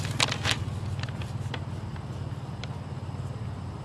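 A paper letter crinkling a few times in the first second as it is unfolded and handled, over a steady low hum of a motor vehicle engine.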